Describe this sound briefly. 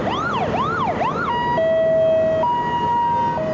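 Emergency-vehicle sirens in a passing convoy, heard over a steady rumble of motorcycles and traffic. The sirens wail in slow sweeps early on.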